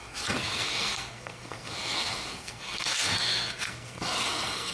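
Hands working the engine and wiring into a Stihl MS 250C chainsaw's plastic housing: intermittent rubbing and scraping of plastic, with a sharp click about three seconds in.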